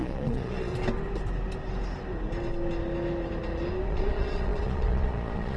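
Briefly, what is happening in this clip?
New Holland TM165 tractor's diesel engine running under load while ploughing snow.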